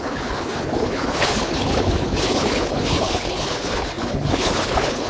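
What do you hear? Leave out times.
Wind buffeting the microphone and seawater splashing along a moving boat: a steady rush.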